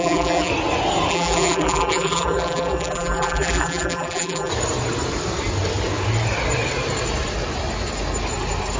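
Large-scale garden-railway model train rolling past on its track: the wheels of the locomotives and freight cars rumble and click over the rails. It is a little louder in the first half as the cars go by, then eases off.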